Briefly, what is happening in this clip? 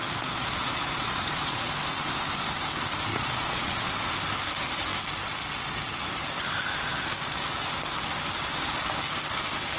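Steak frying in a pan on a gas canister camping stove: a steady hiss of sizzling over the running burner, with a few faint clicks.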